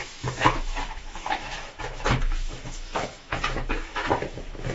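Oracle cards and their cardboard box being handled on a table: soft irregular taps, slides and scrapes as the deck is squared and the box is picked up.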